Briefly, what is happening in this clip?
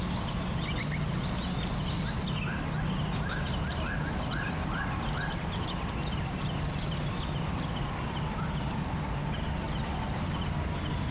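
Rural outdoor ambience: a steady high insect drone, with two short runs of quick ticking chirps.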